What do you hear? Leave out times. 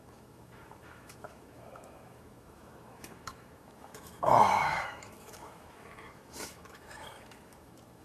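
A man eating nurungji sungnyung (scorched-rice water) from a stone pot with a metal spoon: quiet chewing and light clicks of the spoon against the pot.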